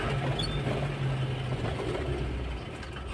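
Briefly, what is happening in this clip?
Car engine and road noise heard from inside the cabin while driving slowly along an uneven road.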